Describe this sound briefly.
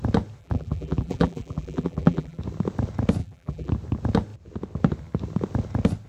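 Hammer driving a chisel under the bark of a frozen log.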